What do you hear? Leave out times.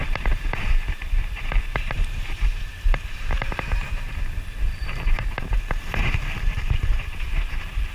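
Bicycle being ridden over rough street asphalt: a steady low rumble of road vibration and air on the microphone.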